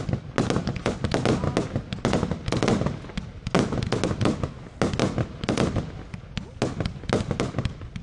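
Consumer fireworks, cakes and aerial shells firing and bursting: a rapid, irregular run of sharp bangs, some coming in quick clusters.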